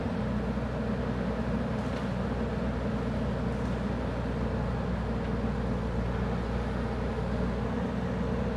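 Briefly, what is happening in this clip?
JCB backhoe loader's diesel engine running steadily at a constant speed, with no revving.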